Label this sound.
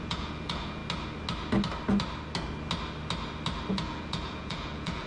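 hammer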